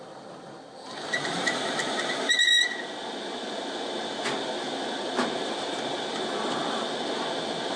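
HP Designjet T7100 turret motor and gear train starting up about half a second in, giving a quick run of squeaks and then a loud, short squeal before settling into a steady mechanical run with a high whine. The squeaking is from a gear that needs grease.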